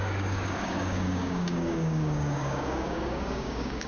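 Twin-engine propeller transport aircraft flying low past, its engine drone steady with the pitch sliding down as it goes by.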